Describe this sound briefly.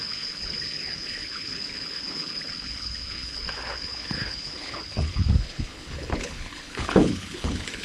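Footsteps on a rusty steel footbridge.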